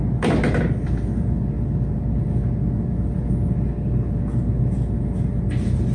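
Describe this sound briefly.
Pool shot.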